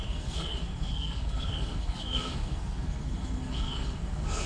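Low, steady rumble of an approaching CSX diesel freight locomotive. Over it, a short, high falling chirp repeats about twice a second, pauses partway through, then comes twice more.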